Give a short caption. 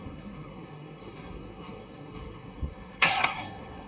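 Steady electric hum of a microwave oven running.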